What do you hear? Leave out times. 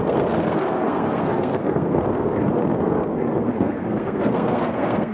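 Steady wind noise buffeting the microphone aboard a moving ferry, over the boat's rushing engine and water noise.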